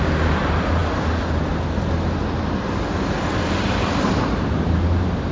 R. Dr. Almeida Lima - Brás, São Paulo - SP, 03164-000, Brasil - captação de campo aps